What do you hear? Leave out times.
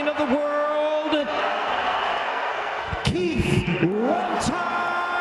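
A ring announcer's amplified voice, drawn out in long stretched calls, announces the winner over loud arena noise with sharp claps and knocks.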